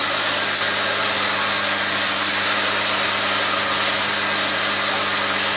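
Steady machine hum with an even hiss from the aeration and water equipment running the fish tanks, with one faint click about half a second in.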